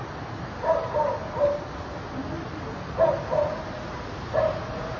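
A dog barking in short yips: a quick group of about three about a second in, two more a little after three seconds, and one more near the end.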